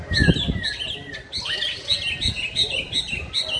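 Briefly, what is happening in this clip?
Several caged white-rumped shamas singing together: overlapping clear whistles, slurred notes and quick chirps.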